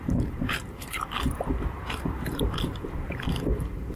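ASMR mock eating sounds of biting and chewing ice: short crisp crunches a few times a second over softer, lower chewing.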